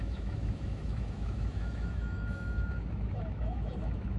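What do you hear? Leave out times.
Dump truck's diesel engine running steadily under load, driving the hydraulic hoist as the tipper bed rises to dump its load of soil.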